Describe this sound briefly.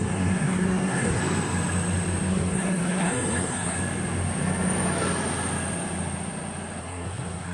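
East Midlands Trains Class 222 Meridian diesel multiple unit moving along the platform, its underfloor diesel engines running with a steady low drone under a thin high whine that rises slightly in pitch.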